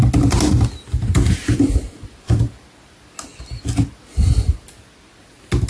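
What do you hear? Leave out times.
Keys of an Acer laptop keyboard being typed.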